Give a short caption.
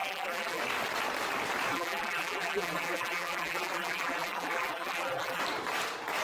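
Audience applauding.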